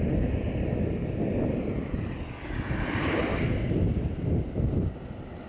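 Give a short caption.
Wind buffeting the microphone of a camera on a moving bicycle.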